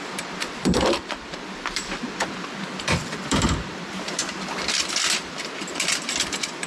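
Metal awning poles clicking and clinking as they are handled and their telescopic legs are extended. There is a louder knock about half a second in and two duller thumps a few seconds later, with the rustle of a fabric carry bag.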